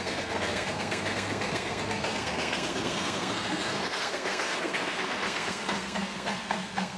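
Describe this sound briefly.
Darjeeling Himalayan Railway narrow-gauge steam locomotive hauling its train, a steady noise of running gear and steam.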